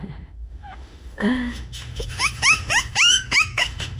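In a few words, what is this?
puppy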